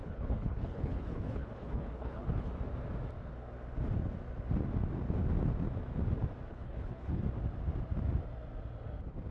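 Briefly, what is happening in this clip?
Wind rushing and buffeting over the camera microphone of a moving motorcycle, with the low running of the bike and its road noise underneath.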